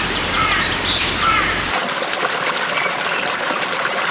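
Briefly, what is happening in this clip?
Small stony forest stream trickling steadily over rocks, with birds chirping on and off above it.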